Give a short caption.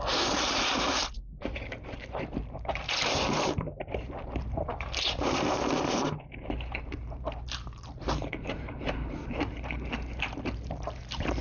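A person eating noodles from anchovy-broth noodle soup.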